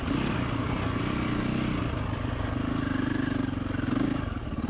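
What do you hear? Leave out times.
Enduro motorcycle engine heard up close from the rider's own bike, running without a break as the throttle is worked over rough trail, the revs rising and falling.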